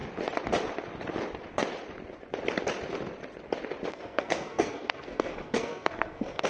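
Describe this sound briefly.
Many fireworks and firecrackers going off at once across a town.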